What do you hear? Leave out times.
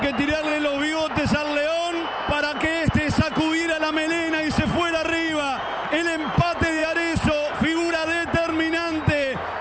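A man's rapid, high-pitched radio football commentary, talking without a break.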